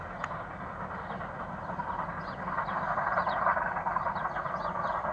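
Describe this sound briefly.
Bulleid light Pacific steam locomotive 34052 hauling its train away into the distance, its noise fading steadily with a couple of brief swells as it goes.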